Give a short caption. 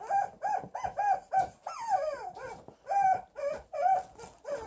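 Alaskan Malamute whining and yipping in a quick run of short cries that bend up and down in pitch while she chews a rubber chicken toy.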